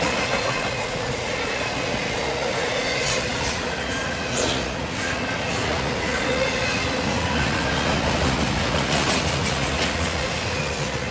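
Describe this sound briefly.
Double-stack intermodal well cars rolling past at speed: a steady rumble of steel wheels on rail, with occasional clacks and faint wheel squeal coming and going.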